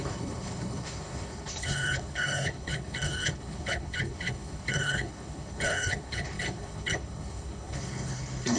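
3D printer's stepper motors whining in short pitched bursts as the print head moves, then a sudden louder steady whine lasting about a second and a half near the end.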